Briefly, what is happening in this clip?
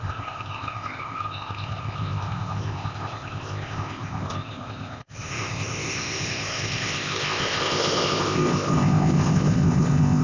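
Street traffic: motor vehicle engines running.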